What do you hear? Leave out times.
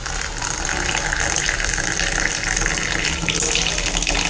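Just-boiled water pouring steadily from an electric kettle into a small teacup onto instant masala chai premix powder.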